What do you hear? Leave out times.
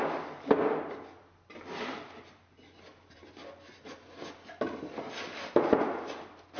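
Old wooden drawer being handled on a workbench.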